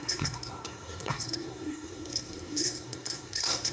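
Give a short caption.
Bangles on the wrist clinking in quick, irregular jingles as the hands roll balls of dough, with a faint steady hum underneath.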